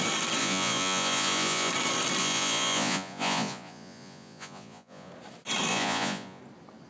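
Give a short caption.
Battery-powered children's ride-on toy car's electric drive motors and gearboxes whining as it drives.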